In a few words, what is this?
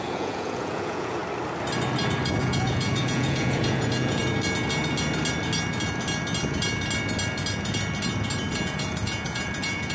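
crossing bell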